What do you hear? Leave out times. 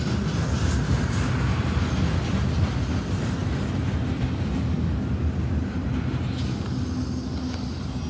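Double-stack intermodal freight train's well cars rolling past close by: a steady rumble of steel wheels on rail that slowly fades.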